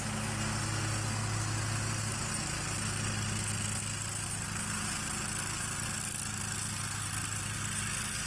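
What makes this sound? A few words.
lawn mower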